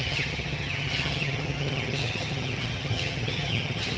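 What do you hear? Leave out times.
Outdoor background: a steady low rumble with many short, high, falling chirps scattered through it.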